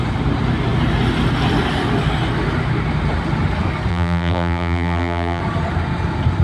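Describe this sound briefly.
Crane truck's diesel engine running steadily while the truck-mounted knuckle-boom crane lifts a precast concrete U-ditch section, with a few short low thumps.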